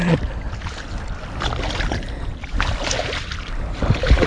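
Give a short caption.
Wading through mud and shallow water: uneven sloshing and squelching steps with a few short knocks.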